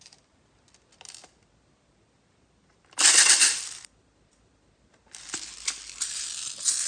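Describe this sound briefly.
Small plastic beads poured out of their containers onto slime in a glass dish, heard as a few separate pours of hard little pieces dropping, with short quiet gaps between.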